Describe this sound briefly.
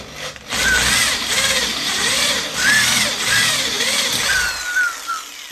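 A 5.8 mm drill bit cutting out a pressed-in ball oiler, steady cutting noise with repeated squeals that rise and fall as the bit bites.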